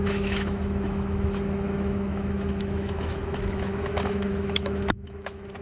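A steady engine hum runs on, with a few sharp metallic clicks from rope-climbing hardware as a climber hauls up a climbing rope. The hum drops away abruptly about five seconds in.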